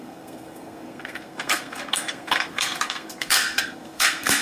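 Red plastic housing of a Notifier NBG-12LX addressable fire alarm pull station being handled and opened after it has been pulled: a run of short plastic clicks and knocks, with two louder snaps about three and a half and four and a half seconds in.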